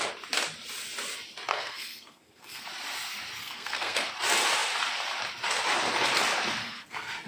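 Uncooked rice grains pouring from a plastic bag into a plastic storage tub: a grainy hiss, with the bag crinkling. It comes in a few pours, with a short break about two and a half seconds in.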